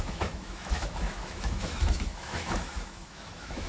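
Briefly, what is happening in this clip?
Irregular thuds and slaps of bodies and bare feet hitting training mats, with scuffling, as students spar and throw each other to the floor.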